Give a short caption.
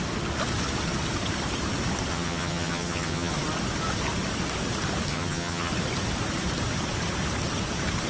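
Steady rush of flowing water from a stream, with no change in level.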